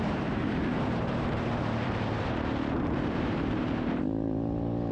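125cc pit bike's single-cylinder engine running under way, nearly buried under wind rush on the camera microphone. About four seconds in, the wind noise drops away as the bike slows, and the engine's steady note comes through clearly.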